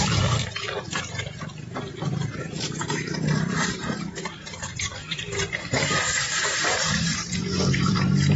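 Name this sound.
livestock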